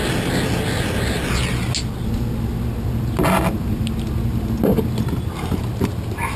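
Bernzomatic butane heat torch hissing faintly as it blows hot air on heat-shrink tubing over a wire splice, cut off with a click about one and a half seconds in. Then two knocks from handling the tool and wires, the second, a little past halfway, the loudest sound.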